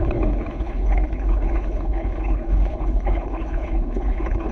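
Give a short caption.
Wind rumbling over an action camera's microphone on a moving mountain bike, with the hum of the bike's tyres rolling on the road.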